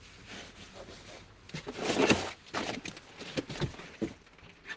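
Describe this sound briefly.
Gear being handled in and around a pickup truck's cab: a string of knocks and rustles.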